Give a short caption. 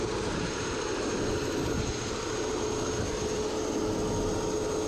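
Turbine helicopter running on its pad: a steady engine drone with a high whine, over a low rumble.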